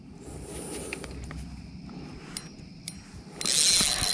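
Spinning reel cranked fast, a short whirring with a thin whine lasting under a second near the end, as a hooked channel catfish is reeled in. Before that, only a few faint ticks.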